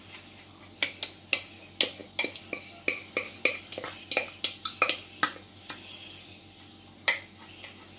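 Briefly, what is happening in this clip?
Metal kitchen tongs clicking and tapping against a glass baking dish and pasta while béchamel sauce is spread over penne: many irregular sharp clinks, sometimes in quick clusters.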